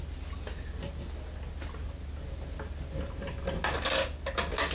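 A few light metallic clinks and knocks from the motorcycle's front end being handled, mostly in the last second and a half, over a faint low hum.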